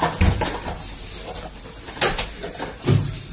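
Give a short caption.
Handling noise.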